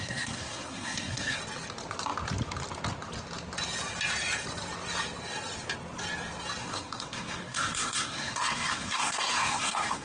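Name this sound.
stirring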